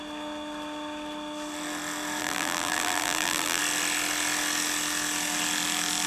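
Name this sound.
power tools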